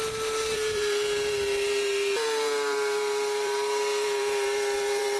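DeWalt benchtop thickness planer running with a steady motor whine as weathered boards are fed through it, its pitch shifting a little about two seconds in.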